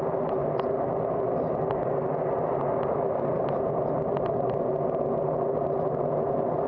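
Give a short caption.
Steady riding noise picked up by a camera mounted on a bicycle's handlebars as it rolls along pavement: a constant hum of tyre and wind noise.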